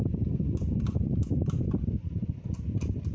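Ceiling fan running, with its moving air fluttering in a ragged low rumble close to the microphone. From about half a second in, a quick series of sharp light clicks joins it.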